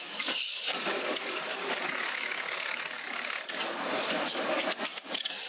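Workshop machine noise of steel being worked: a steady mechanical rattle and clatter from cutting, drilling and sanding, with a few brief breaks near the end.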